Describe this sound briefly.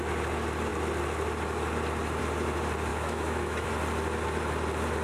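David Brown 1594 tractor's diesel engine running steadily under load while pulling a plough, heard from inside the cab.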